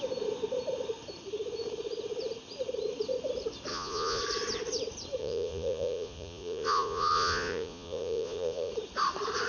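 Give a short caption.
Male black grouse at a lek.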